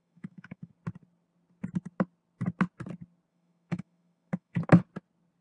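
Computer keyboard typing: irregular runs of quick keystrokes with short pauses between them.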